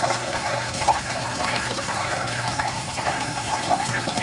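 Water gurgling and draining through a homemade 2-inch PVC bell siphon in an aquaponics grow bed, near the end of its drain cycle. A steady low hum runs underneath.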